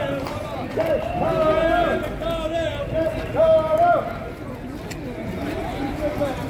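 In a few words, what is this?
crowd chanting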